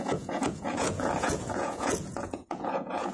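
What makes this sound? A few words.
chisel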